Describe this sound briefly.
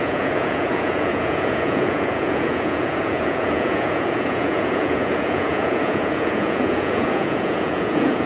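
Interior noise of an Ezh3RU1 metro car on the move: a steady rumble and clatter of wheels on the rails.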